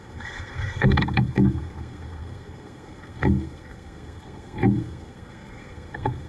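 Hollow wooden knocks and thumps from birds moving on the wooden feeder: a short hiss, then a quick cluster of three knocks about a second in, followed by single knocks about every one and a half seconds.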